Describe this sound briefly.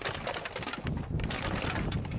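Wind buffeting the microphone in an uneven low rumble, with scattered clicks and knocks throughout.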